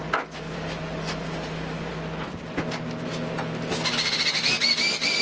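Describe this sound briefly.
Small clicks and scraping of a screwdriver tightening a hose clamp on a steel roller chain, over a steady low hum.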